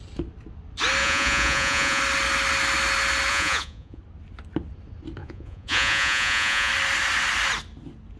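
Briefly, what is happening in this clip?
Milwaukee M18 cordless drill drilling out the rivets of a Ford C4/C6 neutral safety switch.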